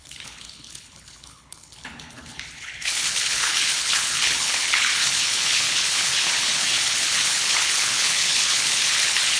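Backed-up sewage water bursting out of an opened overhead cast iron drain pipe, held back by a main sewer blockage. It starts suddenly about two and a half seconds in and then pours and splashes down steadily and loudly.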